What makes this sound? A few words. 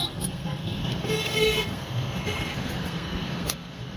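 bench grinder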